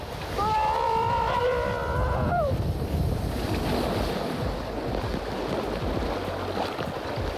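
Wind and water rushing over the microphone while riding down a steep speed water slide. About half a second in, a person gives a held yell of about two seconds that drops in pitch at the end. A loud splash comes near the end as the rider hits the water.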